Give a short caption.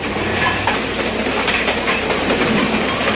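Steady running noise of a moving train, heard from inside a railway mail car.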